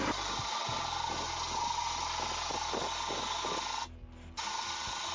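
Cordless drill turning an old hole saw through a metal bracket: a steady motor whine with the grinding of the cutter's teeth on metal. The drill stops briefly about four seconds in, then starts cutting again.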